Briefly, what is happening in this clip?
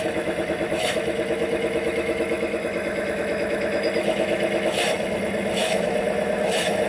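Wood lathe running while a 30 mm Forstner bit is wound in from the tailstock to bore the centre of a spinning horse chestnut blank: a steady pitched hum with a fast pulsing, broken by a handful of sharp clicks.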